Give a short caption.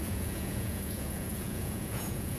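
Freight train cars rolling past close by: a steady, loud rumble of steel wheels on the rails, with clickety-clack over the rail joints and a faint high wheel squeal.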